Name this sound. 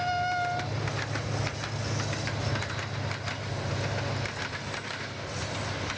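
train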